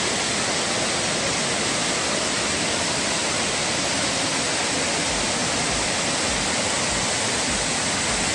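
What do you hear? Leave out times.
Steady rush of a mountain stream cascading over boulders at the foot of a waterfall.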